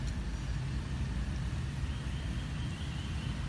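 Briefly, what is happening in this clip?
Steady low rumble of outdoor background noise.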